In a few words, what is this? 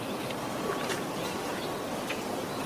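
outdoor ambience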